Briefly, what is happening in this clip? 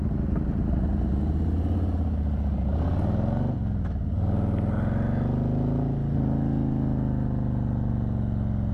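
Harley-Davidson Electra Glide's V-twin engine running at low speed.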